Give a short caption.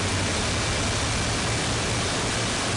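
Harsh noise wall: a loud, unbroken wall of distorted static over a heavy low rumble, with no rhythm or breaks.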